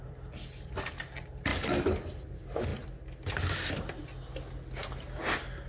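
Handling noise from a Stihl MS 661 chainsaw being turned onto its side on a workbench: several irregular short knocks and scrapes as the saw is shifted and set down.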